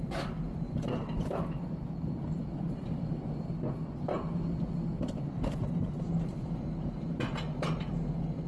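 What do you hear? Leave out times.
Alpine coaster sled hauled up the lift section of its metal track.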